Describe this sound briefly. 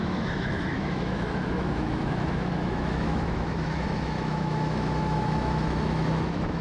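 Racing kart engine heard from the driver's seat, running hard and steadily, its pitch rising and dipping again and again with the throttle through the lap.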